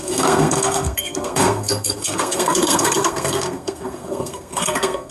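Steel balls, cage and inner race of a new CV joint clicking and clinking metal on metal as the parts are turned by hand and the balls are fitted back in, with irregular sharp clicks.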